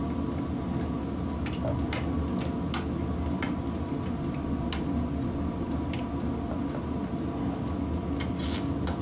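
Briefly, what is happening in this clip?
A 100-watt pistol-grip soldering gun humming steadily while switched on to desolder a circuit board, with scattered small clicks and taps of the tip and component leads against the board.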